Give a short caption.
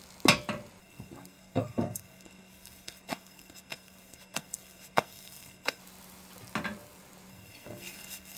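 Teflon-coated frying pan being worked to roll an omelette.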